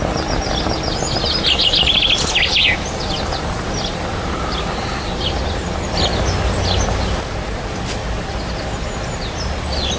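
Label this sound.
bird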